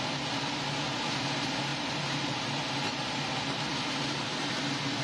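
A steady fan-like whir with a low hum, which cuts out for a moment near the end.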